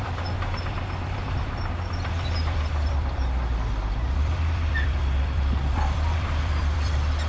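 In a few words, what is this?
diesel engine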